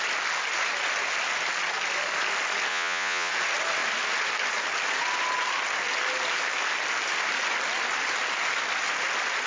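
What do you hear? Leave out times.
A large concert audience applauding steadily and at length after a performance.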